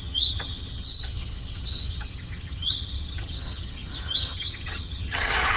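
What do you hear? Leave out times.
Songbirds chirping and trilling: many short, quick, high-pitched phrases repeating and overlapping.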